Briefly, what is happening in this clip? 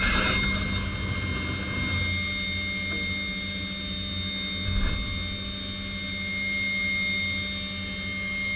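CNC machining centre milling a miniature engine block.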